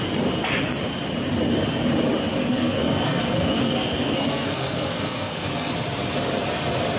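Steel coil cut-to-length line running, with steel sheet feeding through onto its belt conveyor: a steady mechanical whirr with a faint high whine that fades out about halfway through.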